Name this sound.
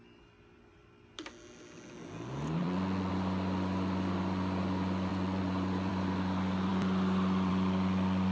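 electric lawn mower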